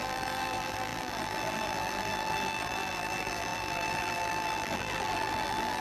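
Airbus A320 hydraulic system running for a landing gear swing, a steady multi-tone whine over a rushing bed, with one sharp clunk from the gear mechanism about four and a half seconds in.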